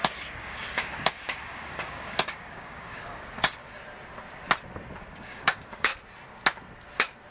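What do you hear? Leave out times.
Blacksmith's hand hammer striking red-hot leaf-spring steel on an anvil while forging a meat cleaver.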